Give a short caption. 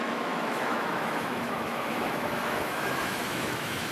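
N700-series Tokaido Shinkansen passing through the station at high speed: a loud, continuous rush of wheel, rail and air noise.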